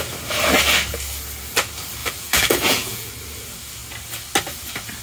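Snap ring pliers and metal transmission parts clicking and tapping as they work at a snap ring inside a TH350 transmission's gear set: a handful of faint, separate clicks, two close together midway, over a low hum that fades about one and a half seconds in.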